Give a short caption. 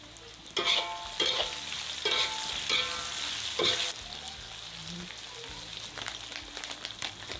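Tofu strips and pork cracklings sizzling as they are stir-fried in an iron wok.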